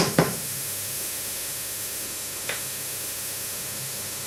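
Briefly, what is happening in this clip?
Small cubes of celeriac frying in oil in a pan: a steady sizzle.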